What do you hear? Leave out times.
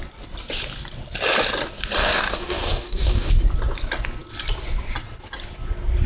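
A child's bicycle with training wheels rolling over concrete, its wheels rattling and clicking irregularly.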